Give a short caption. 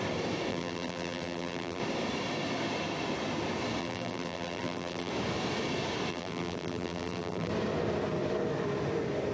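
ÖBB Railjet push-pull train passing and drawing away: wheels rolling on the rails and the whine of its Siemens Taurus electric locomotive's traction equipment.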